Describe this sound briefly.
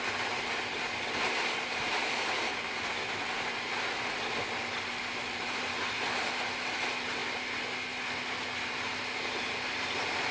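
Steady wind rush on an action camera's built-in microphone, over the even drone of a Bajaj Pulsar NS200's single-cylinder engine cruising at highway speed.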